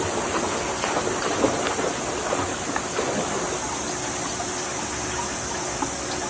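Steady outdoor background hiss, with a few faint clicks about a half to two and a half seconds in.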